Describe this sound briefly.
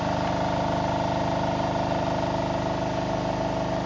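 Indesit Innex XWA81682 washing machine in its final spin at full speed, 1600 rpm: a steady motor and drum whine over a low hum.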